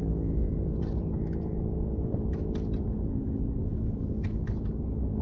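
A motor running steadily with a low, even hum and rumble, and a few light clicks over it.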